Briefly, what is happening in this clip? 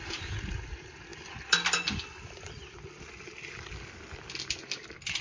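Wet brass rifle cases sliding and clinking together inside a tilted cement-mixer drum as the dirty, soapy tumbling water is poured off into a plastic bucket.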